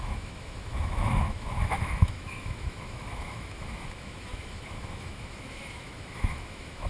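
Wooden beehive frames and hive box knocking and scraping as they are handled, a few knocks with the loudest about two seconds in and another near the end, over a low wind rumble on the microphone.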